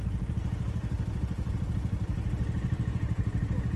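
Motorcycle engine running steadily close by, a loud, low, rapidly pulsing exhaust note held at one speed with no revving.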